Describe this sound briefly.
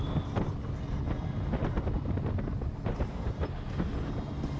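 Small motorboat underway across light chop: a loud, steady low rumble of engine and wind, with irregular knocks as the hull slaps the waves.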